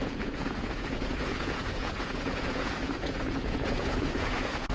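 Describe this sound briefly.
Mountain bike rolling fast over a leaf-covered dirt track, with tyre rumble and wind on the microphone.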